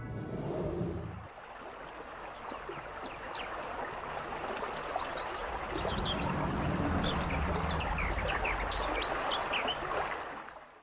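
Stream water running steadily, with small birds chirping many times above it; the sound fades out near the end.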